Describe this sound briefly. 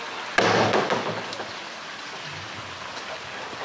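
Hollow blue plastic drum dropped, knocked and scraped about on concrete by a playing polar bear.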